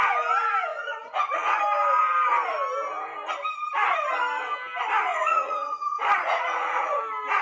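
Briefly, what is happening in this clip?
Three Siberian huskies howling together.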